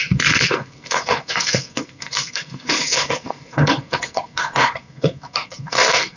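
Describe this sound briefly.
Hockey card box packaging being torn and crinkled open by hand: a quick, uneven run of faint rips and rustles of wrapper and cardboard.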